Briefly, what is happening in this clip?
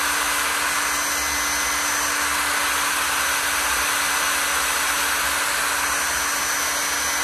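Handheld hair dryer running at a constant speed: a steady rush of air with a low motor hum and a faint high whine underneath.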